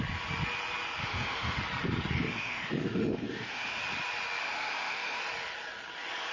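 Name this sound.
cordless drill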